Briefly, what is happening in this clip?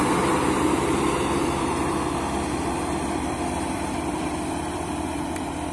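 HAMM HD 90 tandem road roller's diesel engine running steadily as the roller drives over fresh asphalt.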